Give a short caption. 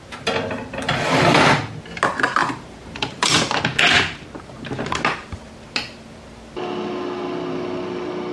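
Handling clatter and knocks from loading a Nespresso Vertuo capsule coffee machine.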